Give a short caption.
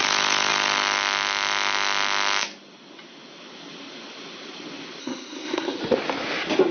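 YesWelder TIG-250P AC TIG arc buzzing steadily on aluminum, with no filler rod and up to 200 amps on the foot pedal.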